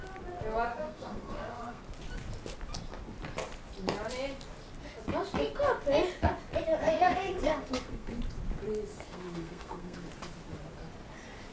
Buzludzha, Bulgaria, Drone
In front of the ruin of Buzludzha there are visitors who talk, birds chirping, but after a while a strange sound becomes audible, like a swarm of bees, but in fact it is a drone from two people from Switzerland (as I got to know later) that I could not see